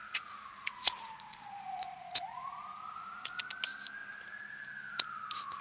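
Emergency-vehicle siren in a slow wail, its pitch sliding down over about two seconds, swinging back up, then falling again, with scattered sharp clicks over it.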